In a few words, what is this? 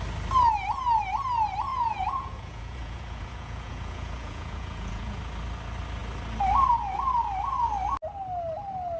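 police siren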